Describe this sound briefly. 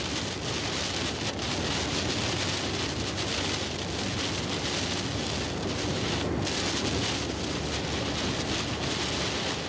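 Lashing cloudburst pounding on a moving car's roof and windscreen, heard from inside the cabin as a loud, steady rush of rain.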